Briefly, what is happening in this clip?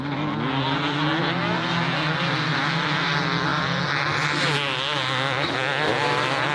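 Several two-stroke motocross bikes racing, their engines revving up and down as they go round the track, overlapping one another.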